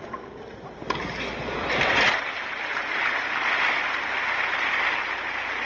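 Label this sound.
applause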